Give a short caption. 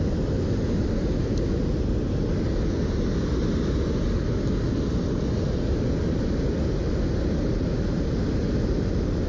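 Water pouring over a low weir on a creek, a loud, steady, low rush with no breaks.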